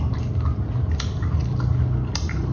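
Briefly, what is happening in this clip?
A person chewing a soft eggplant dish close to the microphone, with wet mouth sounds and a few sharp clicks, over a steady low hum.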